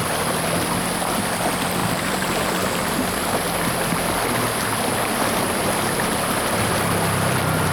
TaoMi River, 埔里鎮 Nantou County - Brook
Chicken sounds, Brook
Zoom H2n MS+ XY
12 August, 06:09